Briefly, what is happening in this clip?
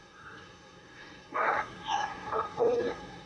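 Three harsh animal calls in quick succession, the last the longest. Faint, short, high chirps of small birds come and go around them.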